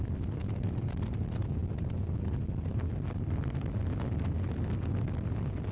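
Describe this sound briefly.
Helicopter in flight heard from inside the cabin: a loud, steady low drone of rotor and engine.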